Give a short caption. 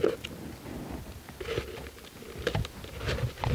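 Scattered light knocks, scrapes and rustles of wild blueberries being picked into a birch-bark basket, with branches and leaves brushed by the hand.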